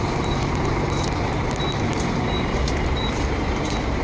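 Scania multi-axle coach's diesel engine idling, a steady low rumble. A faint short high beep repeats about every one and a half seconds.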